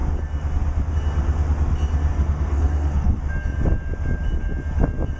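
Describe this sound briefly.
Diesel freight locomotive approaching slowly: a deep, steady engine rumble with a few sharp clicks from the wheels on the rails.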